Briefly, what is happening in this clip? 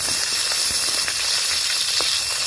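Shallots, garlic, chilies and lemongrass sizzling in hot oil in a steel wok, with a metal ladle clinking against the wok as it stirs.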